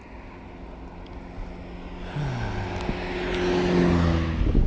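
Road traffic: a motor vehicle's engine hum growing louder as it approaches, its pitch dropping once about halfway through. A loud low rumble sets in near the end.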